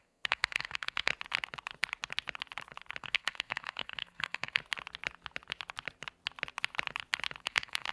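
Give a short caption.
Fast typing on a custom mechanical keyboard (Akko ACR Pro with a polycarbonate plate, KTT Halu Halo switches lubed with 205g0, Durock V2 stabilizers): a dense run of quick key clacks, the "creamy pops" of lubed switches, with a few brief pauses.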